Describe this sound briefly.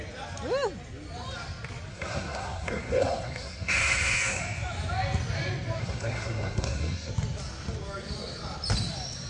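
Basketball game noise in a reverberant gym: a ball bouncing on the hardwood floor, sneakers squeaking and players and spectators talking and calling out.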